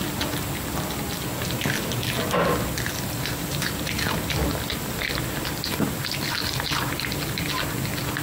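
A Chihuahua chewing a piece of raw cabbage leaf: faint, irregular crunching and clicking, busiest in the second half.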